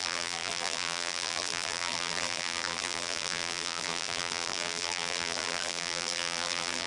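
Heavy rain pouring steadily onto a street, a dense hiss full of small sharp drop hits.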